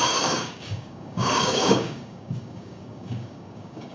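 Wooden hand plane taking two shaving strokes across a wooden slab, each a hiss of about half a second, the second about a second and a half after the first.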